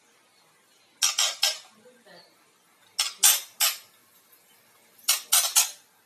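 Young white-rumped shama giving harsh, rasping calls: three bursts of three short notes, about two seconds apart.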